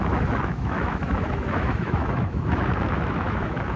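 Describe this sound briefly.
Wind rushing over the microphone of a phone carried on a moving motorcycle, with the motorcycle's engine running underneath.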